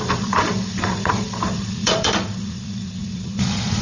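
Peanuts frying in hot oil in a wire-mesh strainer, stirred with a steel spoon that clinks against the mesh and pot: several light clicks, then two sharp clinks about two seconds in. The oil's sizzle grows louder near the end.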